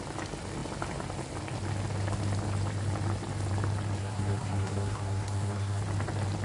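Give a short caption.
A pot of fish and vegetable soup boiling hard, bubbling and popping throughout.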